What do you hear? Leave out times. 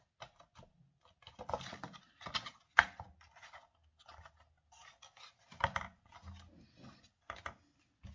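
Kraft cardboard boxes being handled and set against one another on a cutting mat: irregular light taps, clicks and scrapes of card, with a few sharper knocks and short pauses between them.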